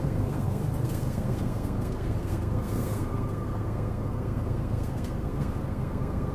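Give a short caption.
Nissan Diesel JP city bus diesel engine, heard from inside the passenger cabin.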